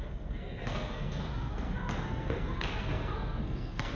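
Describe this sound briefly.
Badminton rackets striking shuttlecocks.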